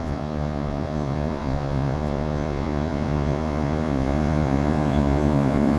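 Southeastern Class 395 Javelin high-speed electric train running past along the platform, a steady low hum over a rolling rumble, growing louder as the carriages come by.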